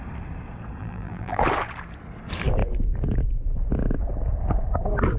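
Water splashing and sloshing close to the microphone as a peacock bass held at the surface is let go, getting louder and busier from about two and a half seconds in.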